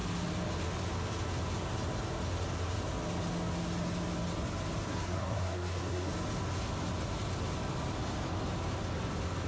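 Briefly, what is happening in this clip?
Rice combine harvester at work, heard from on board: its engine and threshing machinery make a loud, steady drone with a constant low hum.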